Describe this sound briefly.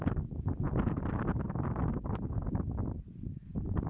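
Strong sea wind buffeting the microphone in gusts, a low rumbling roar that swells and eases, with leaves rustling in the trees.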